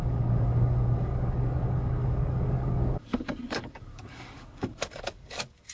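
Steady drone of a car driving, heard inside the cabin, with a strong low hum; it cuts off suddenly about two and a half seconds in. Then a run of sharp clicks and knocks from a hand handling the gear shifter and center console.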